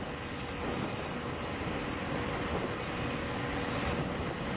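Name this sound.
jet airliner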